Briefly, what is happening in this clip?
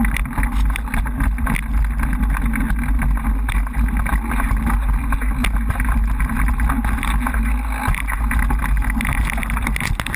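Mountain bike ridden fast down a dirt trail, heard through a GoPro's microphone: steady wind buffeting with the rattle of the bike and its tyres over the dirt.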